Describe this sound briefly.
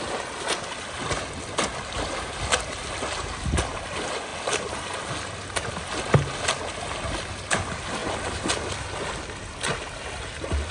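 A swimmer doing front crawl, arms and kicks splashing the water in a quick, irregular run of splashes over a steady hiss.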